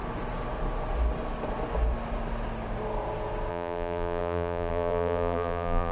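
McLaren 720S twin-turbo V8 running at moderate speed, heard from inside the cabin over road noise, its note rising gently from about halfway through as the car picks up speed.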